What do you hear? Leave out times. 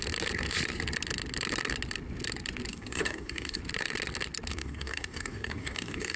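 Bicycle riding noise: steady tyre rumble on asphalt and wind on the microphone, with frequent small rattles and knocks as the bike rolls over the pavement.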